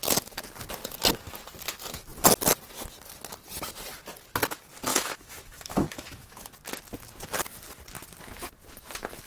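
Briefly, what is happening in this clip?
Velcro strips on a Seizmik soft door ripping apart and pressing back, with the door's fabric crinkling as it is pulled tight over the frame bar. A string of irregular rasps and crackles.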